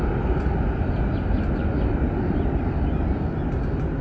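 Airbus A321-231 airliner climbing away at takeoff thrust, its twin IAE V2500 turbofan engines giving a steady, deep jet rumble heard from the ground that slowly fades as it recedes.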